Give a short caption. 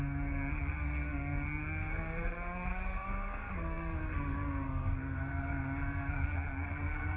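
Onboard sound of a 125cc two-stroke TAG kart engine at race pace.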